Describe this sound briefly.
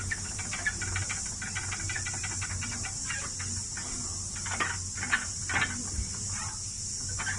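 Cicadas singing in a steady high, hissing chorus, with many light scattered clicks over it.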